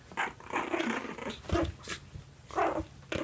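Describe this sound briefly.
Puppies growling in short, repeated bursts while tugging a sock between them in play.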